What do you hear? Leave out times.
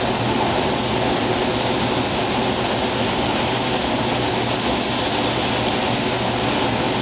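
Steady rushing hiss of compressed air through a gravity-feed automotive spray gun as paint is sprayed onto a car body, over the constant air noise of the paint booth.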